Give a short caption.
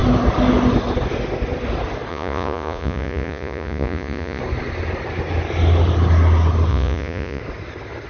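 Classic cars and bikes driving past one after another, their engines rising and fading as each goes by.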